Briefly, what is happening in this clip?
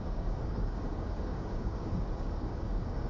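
Steady low rumble of a car driving slowly over snow, heard inside the cabin: engine and tyre noise on a packed-snow surface.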